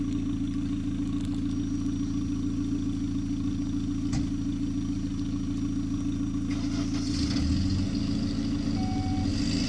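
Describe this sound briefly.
Pickup truck engines running: a steady low engine hum throughout.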